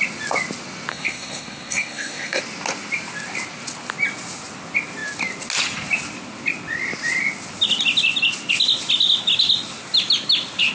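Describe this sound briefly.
Small birds chirping on and off.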